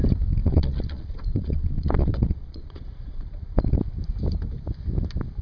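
Wind buffeting the microphone, a heavy, uneven low rumble, with a few faint snatches of voices.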